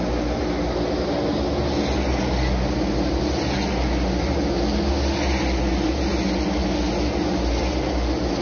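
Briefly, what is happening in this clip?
NASCAR Cup Series stock cars' V8 engines running on the oval, a steady, loud, continuous drone of many engines at once.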